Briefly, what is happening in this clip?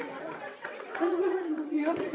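A group of children's voices chattering and calling out over one another, high-pitched and overlapping throughout.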